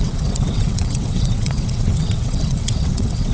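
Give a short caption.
Wood fire burning: scattered sharp crackles and pops over a steady low rumble.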